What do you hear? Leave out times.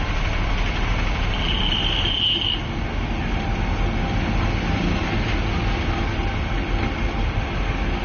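Belt-driven sugarcane juice crusher running steadily, its gears and rollers turning and crushing cane with a continuous mechanical noise.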